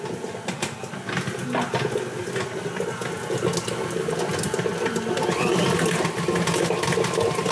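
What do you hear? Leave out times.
KitchenAid stand mixer running at medium speed, beating butter in its bowl, a steady motor hum with a few sharp knocks on top.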